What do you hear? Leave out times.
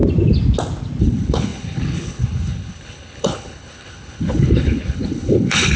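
Sharp cracks of a hard jai alai pelota striking the frontón's wall and floor and slapping into the wicker cestas, five in all at uneven intervals over a low rumble.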